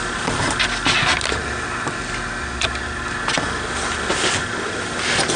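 Scattered light clicks and taps, about half a dozen, over a steady low hum: small handling noises at the opened metal UPS chassis.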